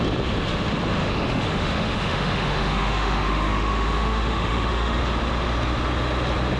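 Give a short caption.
Vehicle engine pulling uphill on a mountain pass climb.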